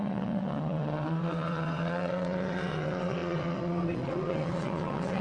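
Several banger race cars' engines running together on the track, their pitches rising and falling as the drivers rev and lift off.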